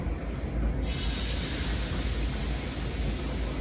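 Crepe batter sizzling in a hot oiled pan: a steady hiss that starts abruptly about a second in as the batter goes into the pan, over a low hum.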